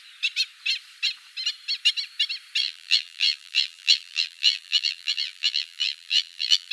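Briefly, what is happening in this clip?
Black-winged stilts calling.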